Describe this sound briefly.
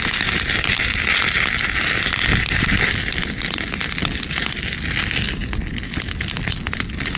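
Wood fire of sawn lumber boards burning, crackling with many sharp pops over a low steady rumble.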